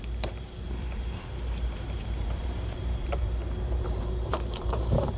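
Wiring harness and plastic interior trim being handled. Scattered light clicks and knocks sound over a steady low hum, with a short cluster of handling noise about four and a half seconds in.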